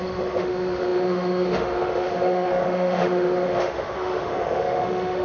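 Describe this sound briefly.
Electric immersion (stick) blender running in a pan of creamy soup: a steady motor hum, with sharp knocks of the blade guard against the pan.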